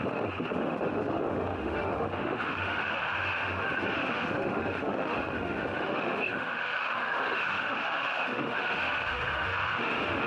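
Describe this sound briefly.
Wind buffeting the microphone over water rushing and splashing against the hull of a sailing dinghy under way, a steady loud rush without a break.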